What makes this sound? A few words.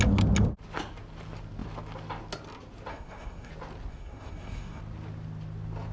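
boat trailer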